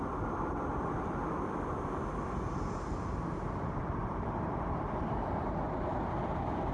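Steady low rumble of an MTR K-Train electric multiple unit approaching through the tunnel into an underground station, mixed with the station's background hum, growing a little louder near the end as the train nears the platform.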